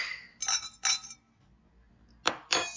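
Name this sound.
glass cup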